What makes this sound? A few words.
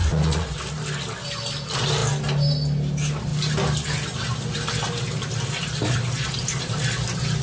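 sink tap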